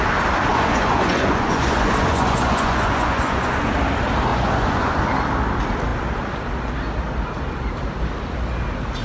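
City street traffic noise, with a vehicle passing that swells over the first few seconds and then fades away.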